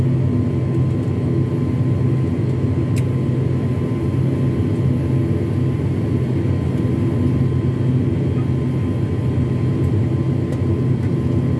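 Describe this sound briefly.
Cabin noise of an ATR 72-600's twin Pratt & Whitney PW127 turboprops running at low power while the aircraft taxis after landing: a steady, even drone with a few held humming pitches and a faint higher whine.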